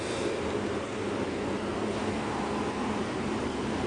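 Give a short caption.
Steady low rumble of background noise.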